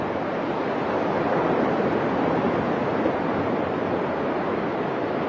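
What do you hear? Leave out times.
Ocean surf washing onto a sandy beach: a steady rushing noise that slowly swells and eases.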